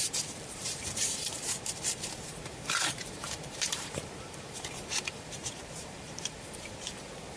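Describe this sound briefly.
Small plywood clamp parts and a plastic quick-grip bar clamp being handled: scattered light clicks and rustles.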